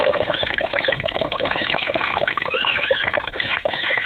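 Rice being washed by hand in a metal cooking pot: grains rubbed and swirled in water, with water sloshing and pouring off, faint overall. Birds chirp steadily behind it.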